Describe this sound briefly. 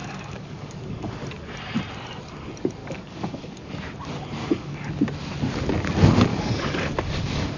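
Small-boat sounds on the water: a steady low hum with light water noise around the hull, and scattered small knocks and clicks from handling on the boat deck.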